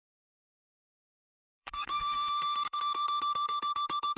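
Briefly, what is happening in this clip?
Audio feedback squeal through the studio's playback chain: a piercing, extremely loud single high tone with a rapid stutter.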